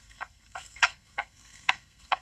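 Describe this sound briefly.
Water buffalo cropping grass while grazing.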